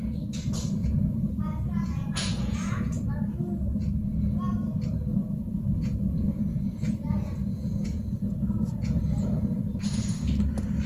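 Burner running with its flame rising through a refractory riser tube: a steady low rumble from the fire and its draught fan. Faint voices are heard in the background.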